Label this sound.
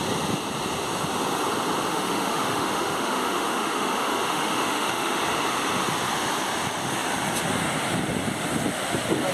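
surf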